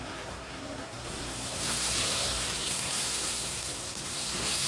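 Sliced abalone and conch sizzling in butter on a hot flat-top griddle; the sizzle swells up sharply about one and a half seconds in and then runs on loud and steady.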